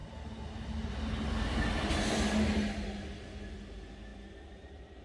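Diesel freight locomotive passing at speed: its engine drone and the rush of its wheels on the rails swell to a peak about two to three seconds in, then fade as it moves away.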